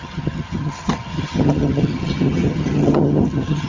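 Wind buffeting the microphone: an uneven low rumble that swells from about one and a half to three seconds in, with a sharp click about a second in.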